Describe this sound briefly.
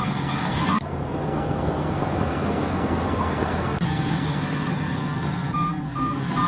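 Heavy diesel engine of a Shantui crawler bulldozer running under load while it pushes earth.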